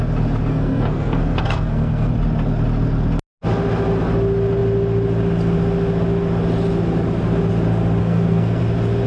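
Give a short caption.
Skid steer loader's diesel engine running steadily as it drives, heard from the operator's seat.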